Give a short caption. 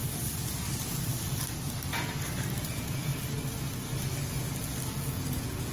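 Fried rice with beef sizzling steadily on a hot steel teppanyaki griddle, with metal spatulas scraping and tapping on the plate now and then as the rice is turned and scooped.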